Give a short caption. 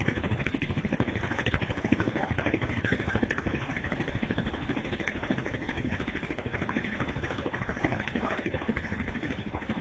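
Diesel engine of a KATO tracked excavator running steadily.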